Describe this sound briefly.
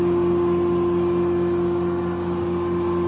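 Corley circle sawmill running, a steady mechanical drone from its power unit and spinning blade.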